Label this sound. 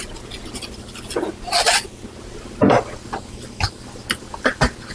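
spice shaker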